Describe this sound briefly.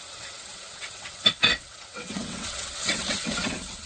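Sliced onions frying in an unglazed clay pot, sizzling steadily.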